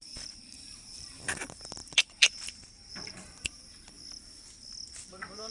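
Insects chirring steadily in a high pitch, cut by several short, sharp, loud sounds between about one and three and a half seconds in. Near the end a voice-like call with bending pitch begins.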